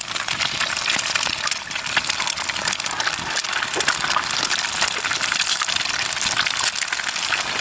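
Eggs sizzling in hot fat in a cast-iron skillet over a campfire: a steady crackling hiss thick with fine pops and spits.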